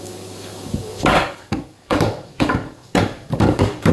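Fingers tapping and handling a phone at its microphone: an irregular run of sharp taps and knocks beginning about a second in, several a second.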